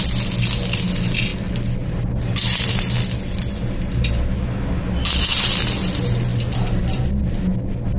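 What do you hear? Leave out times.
Whole spices dropped into hot oil in a pan, each one setting off a short burst of sizzling.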